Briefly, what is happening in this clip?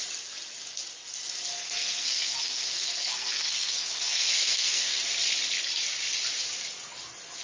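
Two short clicks.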